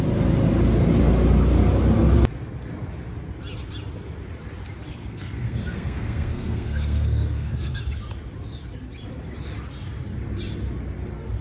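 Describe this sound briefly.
Outdoor ambience.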